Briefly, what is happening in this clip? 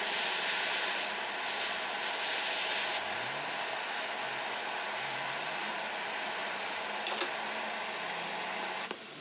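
Handheld butane torch burning with a steady hiss while heating an old iron clamp held in locking pliers.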